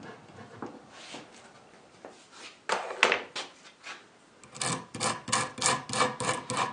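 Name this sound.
rasp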